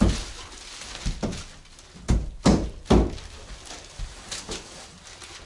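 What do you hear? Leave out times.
Pine boards being knocked into place against a timber stud wall: irregular, loud wooden thunks and knocks.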